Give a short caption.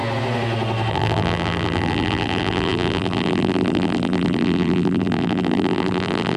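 Motorcycle engine accelerating hard through the gears, its pitch climbing and dropping back at each shift, with wind rumble on the microphone.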